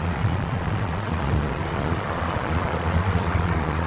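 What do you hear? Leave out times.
Wind buffeting the microphone of a camera riding on a moving bicycle, a steady noise heaviest in the low end, mixed with the sound of road traffic.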